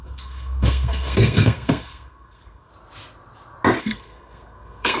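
A serving utensil scraping and clinking against a stainless steel frying pan as creamy penne is spooned out onto a plate. There is a scraping rumble with a cluster of sharp knocks, loudest about a second in, and two more clinks later on.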